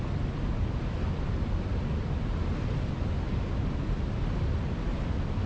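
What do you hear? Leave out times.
Whitewater river rapids and a cascade rushing over boulders: a steady, even water noise.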